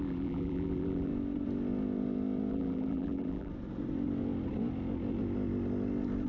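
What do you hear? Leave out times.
KTM 300 XC-W two-stroke single-cylinder dirt bike engine running under load on a rough trail, its pitch rising and falling with the throttle.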